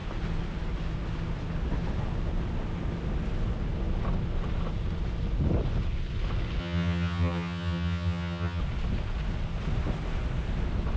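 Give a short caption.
Wind buffeting the microphone over the low rumble of a vehicle on the move.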